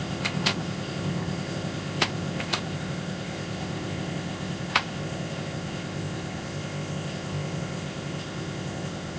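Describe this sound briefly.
Portable bandsaw mill's gas engine running steadily.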